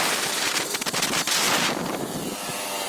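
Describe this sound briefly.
Dirt bike engine running under a moving ride.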